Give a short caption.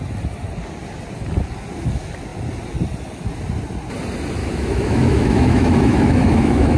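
Outdoor street noise with wind buffeting the microphone in low thumps.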